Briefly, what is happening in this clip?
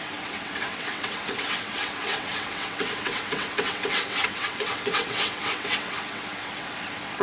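Wood being handled and worked by hand: a run of light, irregular taps and scrapes.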